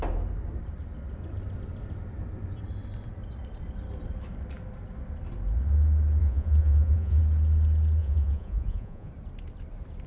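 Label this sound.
handling noise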